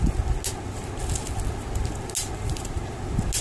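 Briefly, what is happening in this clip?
Handling noise from a hand holding and scrolling a smartphone.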